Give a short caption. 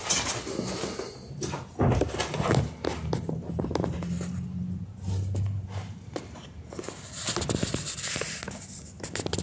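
Stiff sailcloth rustling and crinkling in irregular bursts, with small clicks, as it is handled and pressed down along a glued seam.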